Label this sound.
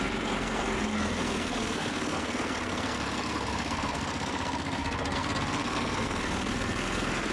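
car engine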